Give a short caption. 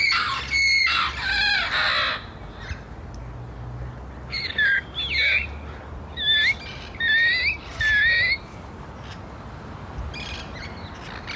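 Wild parrots squawking in three bouts of loud calls with short pauses between.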